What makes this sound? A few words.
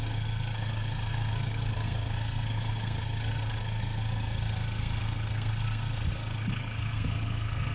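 tractor engine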